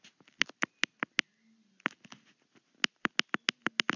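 Typing on a touchscreen on-screen keyboard, its key-click sounds in two quick runs of sharp clicks a few per second, with a short pause between them.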